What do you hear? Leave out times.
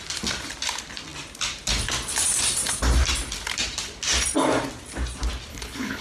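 Aluminium foil being scrunched and pinched by hand.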